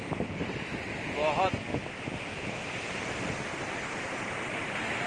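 Steady rushing of a large waterfall, with wind buffeting the microphone in irregular low gusts.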